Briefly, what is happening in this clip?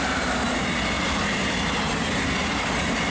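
Electric regional passenger train passing close by at speed, the running noise of its wheels on the rails.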